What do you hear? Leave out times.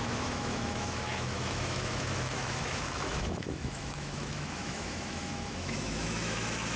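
Heavy diesel machinery running steadily at road works, a backhoe loader and a dump truck.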